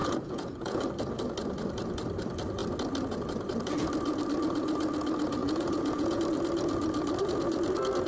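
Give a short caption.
Bernette sewing machine stitching a folded canvas hem.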